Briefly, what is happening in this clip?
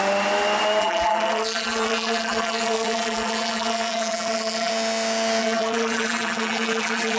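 Makita 2040 thickness planer on a test cut with freshly sharpened knives. The motor's whine is still rising as it comes up to speed.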